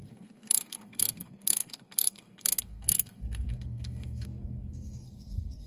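Socket ratchet clicking as a 13/16 deep socket backs a spark plug out of the cylinder head: about seven sharp clicks over roughly two and a half seconds. A low rumble follows.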